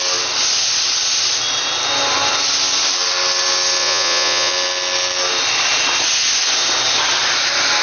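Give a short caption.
Mighty Viper V950 CNC vertical machining center milling metal under flood coolant: a steady hiss of spindle, cutting and coolant spray.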